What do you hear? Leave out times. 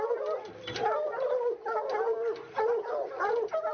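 A pack of Walker hounds baying at a tree: many drawn-out, overlapping calls with no break, the sound of hounds barking treed.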